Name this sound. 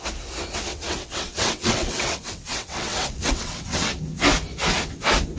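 rubbing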